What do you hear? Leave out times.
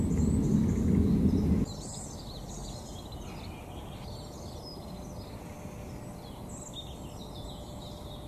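Steady low rumble of a Boeing 757 freighter passing high overhead, with small birds chirping.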